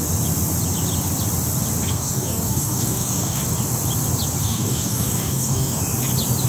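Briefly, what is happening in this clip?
Outdoor ambience: a low wind rumble on the microphone under a steady high-pitched hum, with many quick high chirps scattered throughout.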